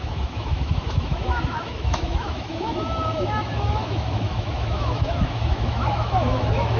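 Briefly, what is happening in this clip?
Distant, indistinct voices, too faint to make out words, over a steady low hum.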